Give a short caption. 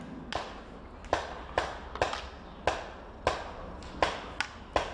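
Paintball markers firing.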